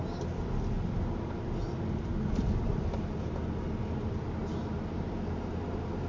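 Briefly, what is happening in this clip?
Steady engine and tyre hum heard from inside a car's cabin while driving at an even speed.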